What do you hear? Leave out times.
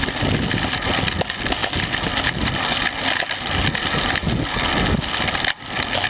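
Wind rushing over the microphone of a camera mounted on a road racing bicycle moving at about 25 to 30 mph: a steady, buffeting low rumble.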